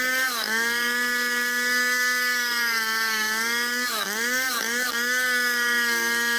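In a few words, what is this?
chainsaw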